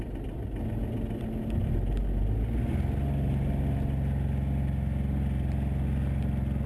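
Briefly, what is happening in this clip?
John Deere Gator 855D's three-cylinder diesel engine running as the vehicle drives over a dirt track, heard close to the front-left wheel.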